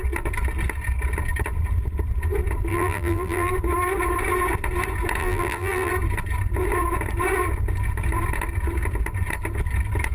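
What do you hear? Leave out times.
Wind buffeting the microphone with the rattling and jolting of an all-terrain wheelchair rolling down a rough dirt track.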